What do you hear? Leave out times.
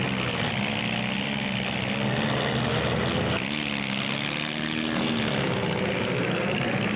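Engines of several compact demolition-derby cars revving hard, overlapping, their pitch rising and falling again and again.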